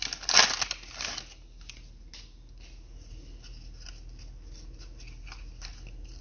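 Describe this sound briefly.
A foil trading-card pack wrapper being torn open and crinkled by hand.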